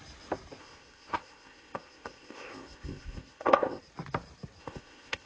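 Pie dough being cut and pulled apart on a wooden board: scattered soft knocks and taps of hands and knife on the board, with a louder knock just under three and a half seconds in.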